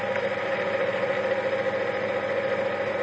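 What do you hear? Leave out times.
Bench-top oil friction test machine running under load: its electric motor drives the test shaft against the weighted lever-arm contact, giving a loud, steady whine with one strong mid-pitched tone.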